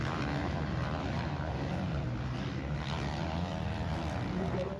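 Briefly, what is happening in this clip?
A pack of motocross bikes racing, their engines revving and wavering up and down in pitch together.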